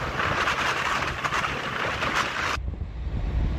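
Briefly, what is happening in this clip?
Steady hiss of wind and road noise from a moving car.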